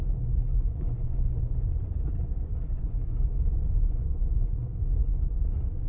The sound of a small compact car rolling on a bumpy cobblestone road. You can hear some things vibrating and some loose screws. This audio was recorded with a Zoom H5 inside a Susuki Alto in Managua, Nicaragua.
Where did you use it?